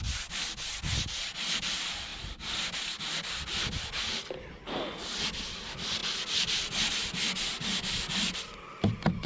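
Sandpaper rubbed by hand back and forth across a wooden tabletop, a run of steady rasping strokes with a few short pauses. About eight and a half seconds in there is a brief cluster of louder low sounds.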